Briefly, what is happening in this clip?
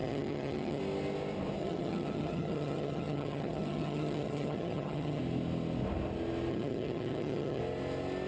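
Holden Commodore VZ V8 Supercar's V8 engine at racing speed, heard from inside the cockpit. The revs climb repeatedly through the gears and fall back under braking for corners.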